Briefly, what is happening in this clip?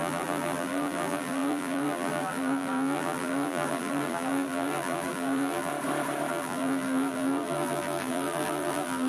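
Toyota pickup's diesel engine held at high revs, nearly steady in pitch, as the mud tyres spin and churn in deep mud with the truck bogged down.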